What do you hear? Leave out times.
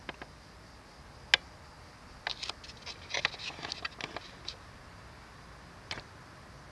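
Scattered sharp clicks and ticks, irregular and sometimes in quick clusters, over a faint steady hiss.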